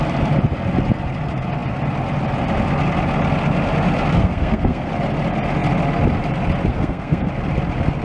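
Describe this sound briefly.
1978 Ford 7000 truck's engine running steadily.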